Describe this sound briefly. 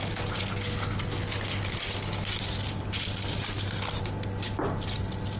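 Graph-paper pattern pieces rustling and sliding on a table as they are picked up, laid together and smoothed flat by hand, faint.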